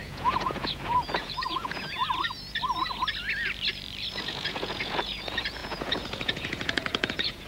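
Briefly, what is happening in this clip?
Many birds chirping and calling at once, short notes that rise and fall, overlapping throughout.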